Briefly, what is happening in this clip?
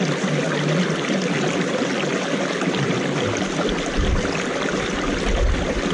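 Small mountain stream of ice-melt water trickling and splashing between rocks, a steady rushing noise.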